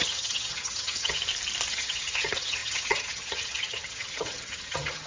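Chicken innards sizzling and crackling in hot oil as they are stir-fried, with a cooking utensil scraping and knocking against the pan at irregular moments.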